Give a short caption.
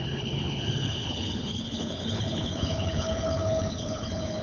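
Electric-hauled regional passenger train coming into the station along the platform: the rumble of wheels on rail swells steadily as it approaches.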